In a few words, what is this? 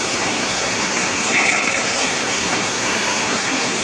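bulbul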